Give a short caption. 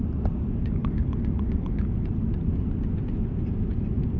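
Steady low drone of an airliner cabin in flight, with faint scattered clicks close to the microphone.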